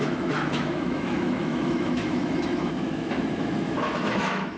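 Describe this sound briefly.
Steady low rumble with a few sharp metal knocks and clinks spread through it: kitchen clatter around a large iron kadai being worked with a long ladle.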